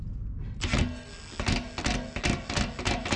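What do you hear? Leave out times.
Cordless Makita impact wrench tightening a new anode rod into the top of a hot water tank, rattling in short trigger bursts.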